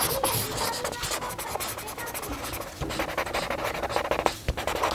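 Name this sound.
marker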